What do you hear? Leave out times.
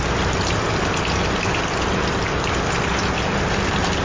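Small portable ball fountain: water welling from the top of the ribbed sphere and trickling down its sides into the basin, a steady splashing trickle.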